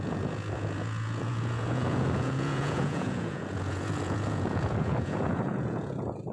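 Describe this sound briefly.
Engine and road noise of the vehicle carrying the camera as it drives along a street.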